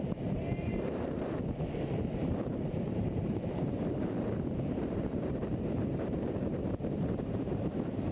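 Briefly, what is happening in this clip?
Loud, steady wind roar buffeting the microphone of a camera riding along at speed on a downhill longboard run, mixed with the rumble of wheels on asphalt.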